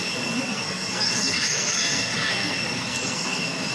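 Forest ambience: a steady high-pitched insect drone, with a few short, high chirping calls that rise and fall between about one and two and a half seconds in, and one more near three seconds.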